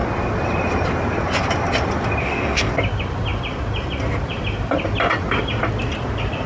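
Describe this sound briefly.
A few sharp metallic clicks and clinks of hand tools on engine parts, over a steady low hum, with birds chirping in the background.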